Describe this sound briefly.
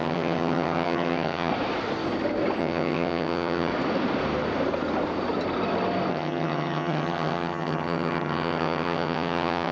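Trams running along street tracks among passing road traffic.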